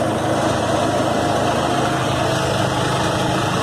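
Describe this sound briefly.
John Deere 214 lawn tractor's single-cylinder Kohler engine running steadily under load, driving a front-mounted snowblower that is throwing snow, heard from inside a plywood cab.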